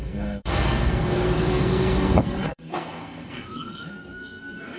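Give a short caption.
Vehicle engine running with a steady low hum, split by abrupt cuts.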